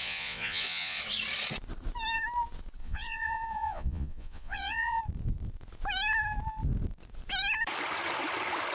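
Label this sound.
cat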